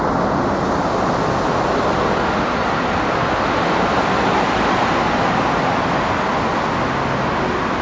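Sendai Subway Namboku Line 1000-series train running past, a steady noise of wheels on rail and running gear that eases off a little near the end as the train moves out of sight.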